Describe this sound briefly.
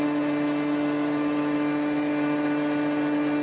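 Cylindrical-die thread rolling machine running as its two grooved dies roll an Acme thread into a steel bar.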